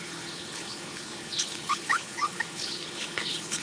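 West Highland White Terrier puppy whimpering: a few short, high, rising squeaks about halfway through.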